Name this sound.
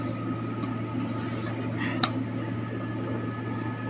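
hum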